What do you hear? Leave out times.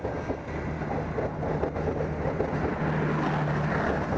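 Passenger train carriages rolling past close by, with steady wheel-and-rail rumble and clatter.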